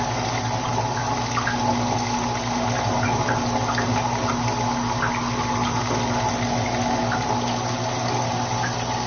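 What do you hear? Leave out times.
Old washing machine filling with water: a steady rush of water into the tub over a constant low hum.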